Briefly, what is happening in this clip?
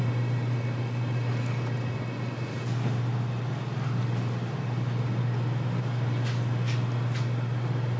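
A steady low hum of kitchen machinery.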